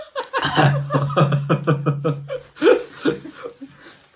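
A man and a woman laughing together, a run of quick, even ha-ha pulses lasting about two seconds, then a shorter burst of laughter.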